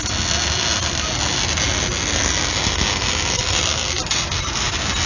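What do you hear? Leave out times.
Arc welding an exhaust pipe joint.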